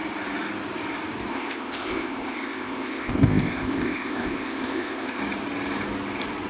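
Steady hum of a running motor, with a single dull thump about three and a half seconds in.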